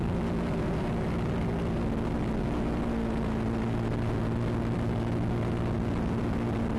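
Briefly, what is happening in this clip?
O.S. 46AX two-stroke glow (nitro) engine of an RC airplane idling steadily, heard through the onboard FPV camera's microphone.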